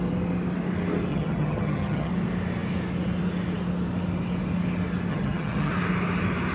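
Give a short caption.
Airliner engine noise from a landing aircraft.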